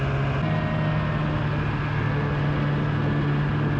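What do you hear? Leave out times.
Snowmobile engine running steadily while riding, its pitch shifting up and down a few times with the throttle.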